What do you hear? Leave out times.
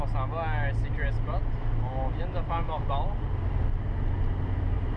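Steady low road and engine rumble inside the cabin of a moving Volkswagen car, with men talking over it for most of the time.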